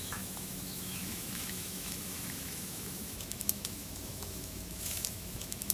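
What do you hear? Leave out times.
Small fire of dry twigs catching and crackling.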